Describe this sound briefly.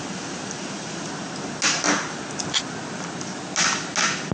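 Sharp hard-plastic clicks and taps as fingers press the micro-USB charging connector into its slot in a BikeConsole plastic bike-mount phone case.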